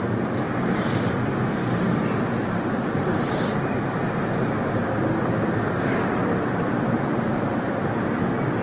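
Common swifts screaming: a long, high, wavering trill lasting several seconds, with short screams at the start and near the end. Under it runs a steady low rumble of distant city traffic.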